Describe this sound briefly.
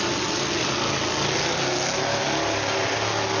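Demolition derby cars' V8 engines running hard and revving, the engine pitch rising and falling over and over.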